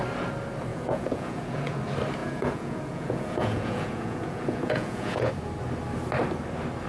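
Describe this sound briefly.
Rolls of washi tape clicking and tapping against a clear acrylic organizer as they are set into its drawers by hand. About ten sharp, irregular knocks.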